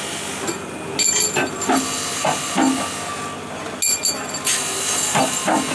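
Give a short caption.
Steel rod ground against a spinning belt-driven abrasive wheel: a hiss of grinding that comes and goes as the rod is pressed on and lifted off.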